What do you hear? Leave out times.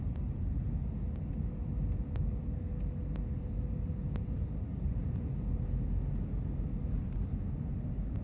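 Airbus A320 cabin noise on final approach and landing: a steady low rumble of airflow and engines.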